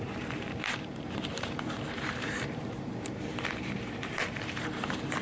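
Plastic food containers and packaging being handled: three sharp clicks, about half a second in, a few seconds later and again near the end, with light crackling between.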